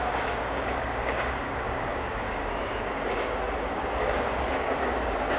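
VT628 diesel railcar running as it pulls away, a steady low rumble with an even wash of noise, while a car drives across the level crossing.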